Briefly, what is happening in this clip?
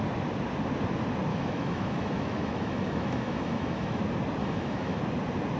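Steady rushing of large waterfalls plunging into rocky gorges, a dense even noise of falling water. The sound changes abruptly several times as different falls and river stretches follow each other.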